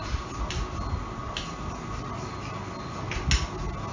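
Chalk writing on a chalkboard: a few faint taps and short scratches, spaced about a second apart, over quiet room tone.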